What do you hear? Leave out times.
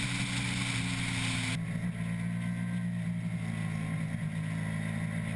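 A vehicle engine running hard at highway speed.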